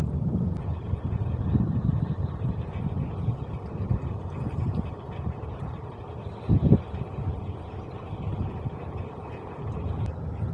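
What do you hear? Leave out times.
Wind rumbling and buffeting on the microphone of a camera riding on a moving bicycle.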